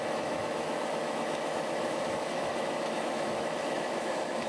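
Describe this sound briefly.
Radio-controlled model fire truck's pump running steadily as its roof monitor sprays foam: a continuous mechanical whine over the hiss of the spray.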